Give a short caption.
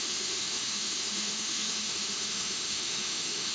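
BR Standard class 9F 2-10-0 steam locomotive passing close by with a loud, steady hiss of steam.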